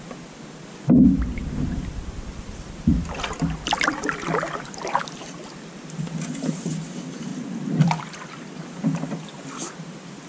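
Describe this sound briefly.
A canoe being paddled: irregular paddle strokes and water splashes, with a few knocks against the hull.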